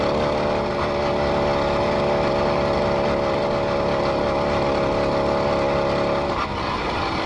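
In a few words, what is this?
motorized bicycle engine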